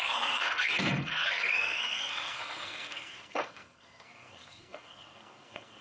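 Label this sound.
RC car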